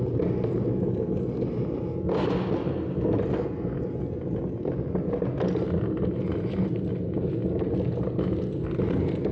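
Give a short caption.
Casters of a black plastic utility cart rolling over a concrete floor, a steady rough rumble broken by occasional knocks as it jolts.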